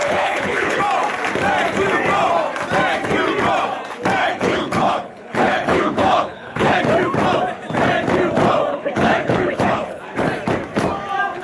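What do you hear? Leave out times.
Pro wrestling crowd shouting and cheering for the winner of the match, many voices at once.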